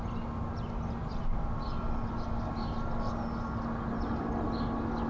The Park Lodge at Terry Trueblood Recreation Area, McCollister Blvd, Iowa City, IA, USA - The Park Lodge
This recording was taken at the Park Lodge at the Terry Trueblood Recreation Area. Like most areas around the trail, the majority of what you'll hear at the lodge will be birds with sounds in the background like traffic and currently construction. This was recorded with a Tascam DR-100MKIII.
29 April 2019